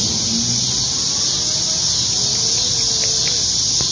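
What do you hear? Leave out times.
A steady, high-pitched chorus of insects.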